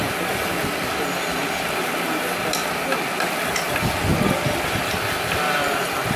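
Water-balanced cliff railway car running along its rails: a steady rolling hiss with a few sharp clicks midway.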